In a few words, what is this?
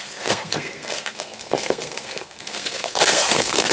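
plastic film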